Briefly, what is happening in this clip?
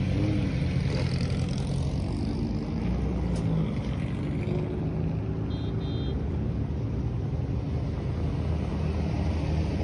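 Engines of 1950s sports racing cars running at low speed and being blipped as the cars pull away one after another.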